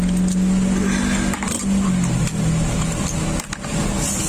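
A motor running steadily with a low hum that drops in pitch about two and a half seconds in, with a few sharp clicks about three and a half seconds in.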